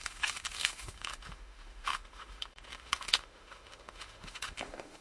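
Irregular crackling and tearing as a small blade cuts through the clear sticker seal on a cardboard earbud box, with rustling as the box is handled.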